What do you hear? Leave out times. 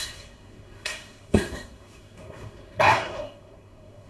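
Kitchen clatter: about six separate knocks and clinks of dishes and utensils being handled.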